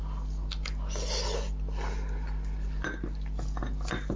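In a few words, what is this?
dishes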